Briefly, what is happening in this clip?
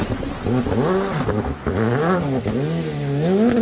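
Rally car engines revving hard on a gravel stage. The pitch climbs and drops in quick repeated sweeps as the driver works the throttle and gears through the corner.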